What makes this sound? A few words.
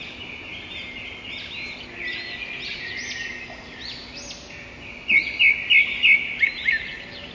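bird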